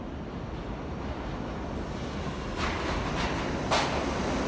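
R68 subway train approaching and pulling into an underground station, its rumble growing steadily louder. From about two and a half seconds in there are several sharp clacks of the wheels over the rail joints, the loudest about three and a half seconds in.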